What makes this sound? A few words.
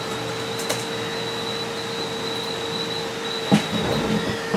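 room tone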